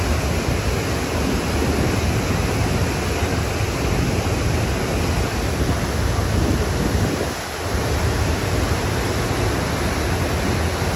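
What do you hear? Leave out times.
Wind buffeting the microphone over the steady rush of a car ferry's wake churning behind the stern, with a brief lull late on.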